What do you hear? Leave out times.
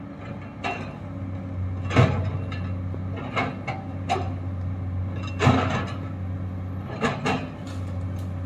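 Komatsu hydraulic excavator digging into a hillside bank: the diesel engine runs steadily and swells under load several times, with many sharp knocks and clanks from the bucket working the earth and two spells of hiss.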